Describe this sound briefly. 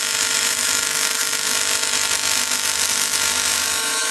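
TIG welding arc buzzing steadily as a small part is welded.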